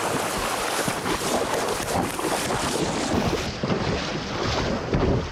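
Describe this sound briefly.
Wind buffeting the microphone over ocean surf breaking on the beach, rising and falling in gusts.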